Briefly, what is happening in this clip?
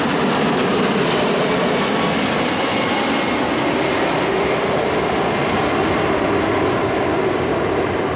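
A four-engine Boeing 747 jetliner passes low overhead on approach with its landing gear down.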